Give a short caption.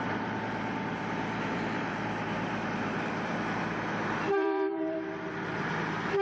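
Black Peterbilt semi truck's diesel engine running steadily as it pulls slowly past, hauling a loaded flatbed.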